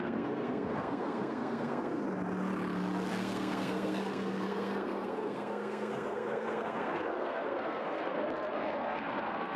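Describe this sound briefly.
Eurofighter Typhoon fighter jet flying a display pass, its twin jet engines giving a loud, continuous roar.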